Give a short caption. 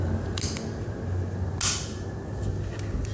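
Hard plastic clicks and knocks from handling: a USB plug pushed into a power bank early on.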